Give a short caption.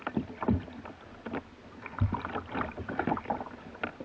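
Sea kayak rolling onto its side in choppy sea, heard from a camera on its deck.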